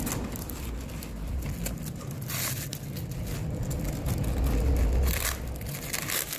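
Rubbing and rustling handling noise from hands working the foam grip sleeve on a brush cutter's shaft and tucking its black cable under it, with a few short sharper scrapes.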